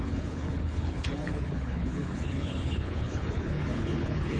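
Street noise: a steady low traffic rumble with faint voices in the background and a single sharp click a little past a second in.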